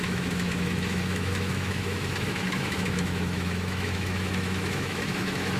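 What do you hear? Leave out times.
Kubota M6040SU tractor's diesel engine running steadily at idle, a low even drone.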